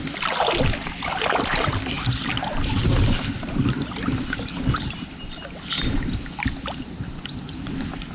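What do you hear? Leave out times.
Creek water sloshing and splashing, with irregular knocks and splashes throughout.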